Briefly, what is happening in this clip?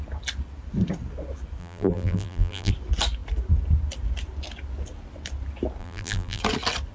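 Close-miked eating and handling sounds: chewing and small mouth clicks.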